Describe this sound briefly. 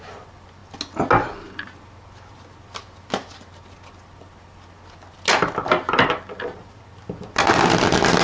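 A deck of tarot cards being shuffled by hand.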